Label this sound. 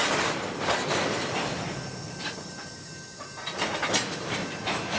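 freight train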